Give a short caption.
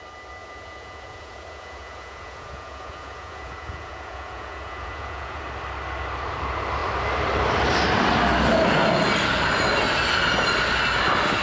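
Level crossing bells ringing steadily while a DDAR double-deck electric train passes.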